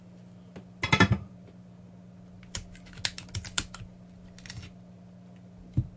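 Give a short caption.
Clicks, knocks and a short clatter of a soldering iron and a cylindrical lithium battery pack being handled and set down on a silicone work mat.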